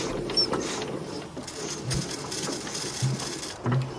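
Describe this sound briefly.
1941 Witte single-cylinder diesel generator set coasting down after shutdown. Its heavy flywheels keep it turning, and a rhythmic mechanical clatter with a short high chirp on each turn slows steadily and fades as the engine winds down.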